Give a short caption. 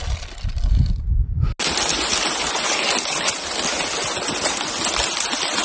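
Shattered thin lake ice.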